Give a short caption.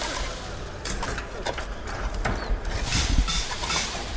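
Irregular knocks, clatter and scraping of hand concrete work: concrete being shovelled and rodded into rebar-packed column and grade-beam forms, with the forms knocked to settle it.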